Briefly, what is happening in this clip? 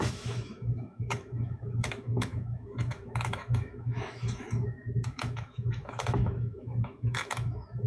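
Irregular small clicks and taps of a precision screwdriver, tiny screws and a small metal connector bracket being handled on the opened MacBook Air's internals, over a low steady hum.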